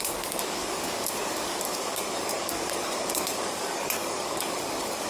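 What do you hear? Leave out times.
Butane cartridge torches hissing steadily as their flames grill oysters in the shell on a wire grill, with irregular sharp crackles and pops from the heating shells and juices.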